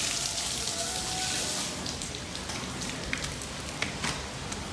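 Rain falling on a wet stone terrace floor, a steady hiss that eases about two seconds in, with a few separate drops ticking near the end.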